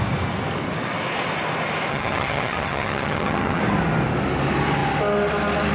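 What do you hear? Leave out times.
Heavy truck's diesel engine running under load as it pulls out and passes close, over steady road traffic noise.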